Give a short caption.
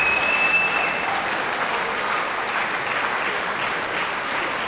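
Concert-hall audience applauding steadily after a symphony performance, with voices calling out above the clapping now and then.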